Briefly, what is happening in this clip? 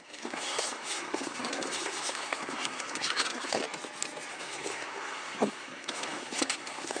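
Kitchen clean-up noises: irregular clatters, knocks and scrapes of objects being moved and set down on a counter and stovetop while surfaces are wiped.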